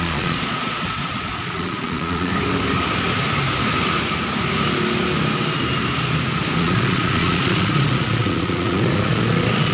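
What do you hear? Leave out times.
Traffic passing close by on a wet highway: tyres hissing on wet asphalt, with bus engines and motorcycles going by one after another, their engine notes rising and falling as each one passes.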